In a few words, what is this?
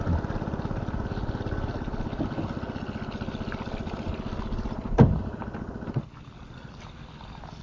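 boat engine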